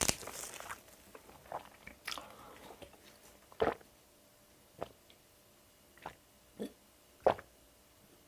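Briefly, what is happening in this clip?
Close-miked eating sounds.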